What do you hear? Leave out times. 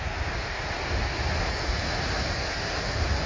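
Ocean surf washing onto a sandy beach, a steady rushing noise, with wind buffeting the microphone as a low rumble.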